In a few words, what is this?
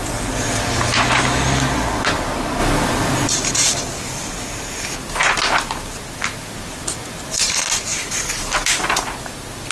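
page turning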